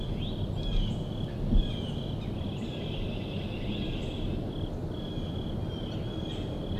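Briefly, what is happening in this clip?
Outdoor ambience at a woodland field edge: a steady, high, pulsing chirping chorus with short high calls scattered through it. Low rumbling bumps on the microphone come and go, loudest at several moments in the first three quarters.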